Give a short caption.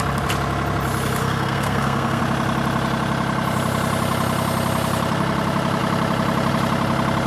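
Kubota U35-4 mini excavator's diesel engine running steadily.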